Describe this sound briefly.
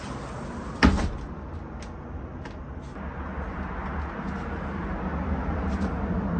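Polaroid OneStep 600 instant camera in use.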